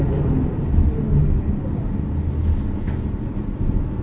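Stadler B85600M low-floor tram in motion: a steady rumble of wheels on rails, with a faint whine falling in pitch over the first second or so.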